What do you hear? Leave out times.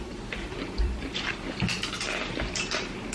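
Close-up eating sounds of boiled head-on shrimp being peeled by hand and chewed.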